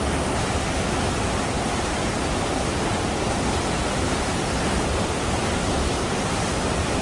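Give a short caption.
Steady, loud rush of churning white water as reservoir water pours out into the head of a wide canal.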